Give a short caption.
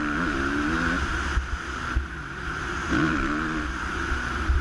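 Suzuki motocross bike engine revving up and down over and over as the rider works the throttle through ruts and jumps, dropping away briefly several times when he shuts off. Heavy wind rumble on the camera microphone runs underneath.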